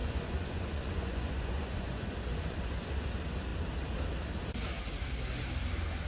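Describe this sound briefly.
Idling vehicle engines and street traffic noise.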